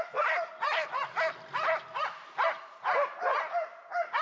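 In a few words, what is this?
dog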